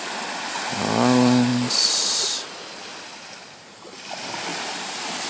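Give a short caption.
Small waves lapping and washing onto a sandy beach in a steady surf hiss.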